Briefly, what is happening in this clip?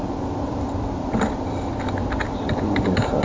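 Computer keyboard keys being typed.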